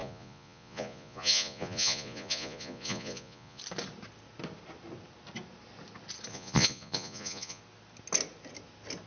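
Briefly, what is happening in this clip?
Hand tools working metal fittings while the foot-control cover is taken off a Kubota B2920 tractor: spells of rapid metallic clicking and clinking as bolts are loosened and the knob and arm are worked free, with short pauses between.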